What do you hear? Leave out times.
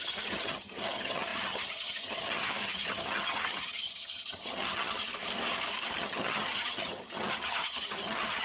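Live aninikad shellfish being scrubbed together by hand in a plastic bowl under a running tap: a dense clatter of shells clinking against each other, over running water.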